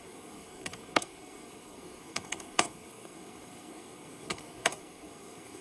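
Computer keyboard keys pressed in three short groups of clicks, a couple of seconds apart, over faint room hum.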